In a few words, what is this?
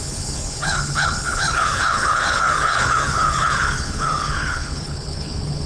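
bird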